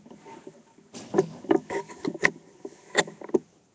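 Handling noise close to the microphone: a run of sharp knocks, taps and rustles, busiest and loudest from about a second in, with the last knocks just before the end.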